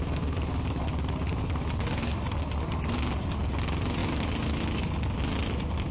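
Modified garden pulling tractor's engine running loud and steady under load as it drags a weight-transfer sled.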